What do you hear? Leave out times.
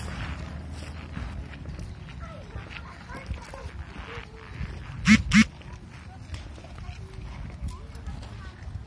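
Motor vehicles, likely motorcycles, passing along a dirt road.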